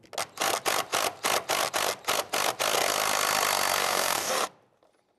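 20-volt cordless power tool driving a socket on an extension to loosen the battery hold-down bolt: about a dozen quick trigger pulses, then a steady run of about two seconds that stops abruptly.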